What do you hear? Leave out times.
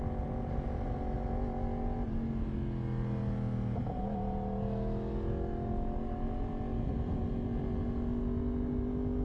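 2022 Yamaha R1's crossplane inline-four running through a raw SC-Project exhaust, heard from the rider's seat under way.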